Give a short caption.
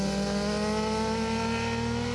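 Motorcycles riding through a hairpin bend one after another, each engine note rising and falling in pitch as the rider leans through the corner and accelerates out.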